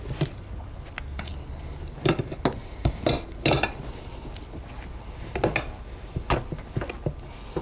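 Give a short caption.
Spatula scraping cake batter down the sides of a glass measuring cup, with the metal hand beater knocking against the glass: irregular scrapes and clinks.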